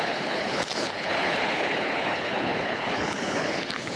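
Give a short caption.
Stormy surf breaking in rows and washing in, a steady rush, with wind gusting on the microphone.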